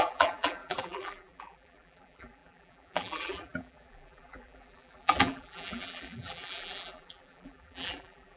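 A spoon tapping and scraping against a soup bowl in a quick run of about eight clicks, then a few single knocks. A crinkly rustle lasts about a second, a little past halfway.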